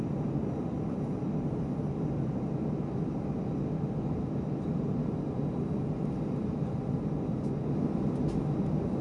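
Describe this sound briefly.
Steady low rumble inside the cabin of an Airbus A319 on the ground, its engines running at idle.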